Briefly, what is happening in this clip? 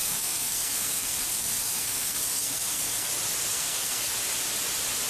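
Shelled corn pouring from a grain cart's unloading auger into a semi trailer.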